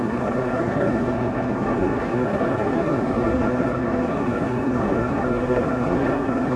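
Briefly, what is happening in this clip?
Steady cabin drone of a Piper PA-46 Malibu Mirage in cruise flight, heard inside the cockpit. Its turbocharged six-cylinder Lycoming TIO-540 engine and propeller run at an even pitch of about 2500 rpm.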